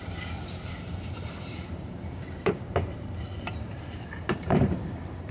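Grain feed poured from a plastic cup into a plastic dish, a faint soft rustle, followed by a couple of sharp knocks about two and a half seconds in and a louder knock about four and a half seconds in.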